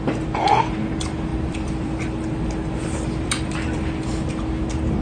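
Metal spoons and chopsticks clicking lightly and irregularly against bowls while eating, over a faint steady hum.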